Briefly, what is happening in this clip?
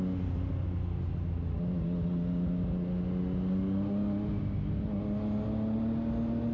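2021 Yamaha MT-09's 890 cc three-cylinder engine through an Akrapovic exhaust, on the move. It pulls up through the gears.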